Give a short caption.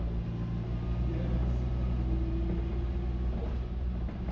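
Dennis Dart SLF single-deck bus heard from inside the saloon while under way: the diesel engine runs steadily.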